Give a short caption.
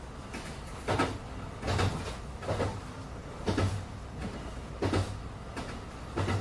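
Electric train running at speed on the Maizuru Line: a steady low rumble.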